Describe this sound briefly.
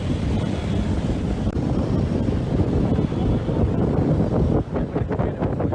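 Steady low rumble of vehicle engines and road noise from moving along in night traffic, with wind buffeting the microphone.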